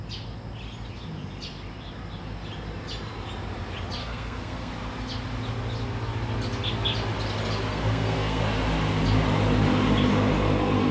美農村, Beinan Township - Birdsong
Birdsong, Traffic Sound, Small village
Zoom H2n MS+ XY